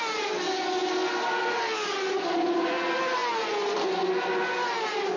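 Racing motorcycles at full throttle along the straight. Several engine notes overlap, and their pitch slides down again and again as the bikes go past.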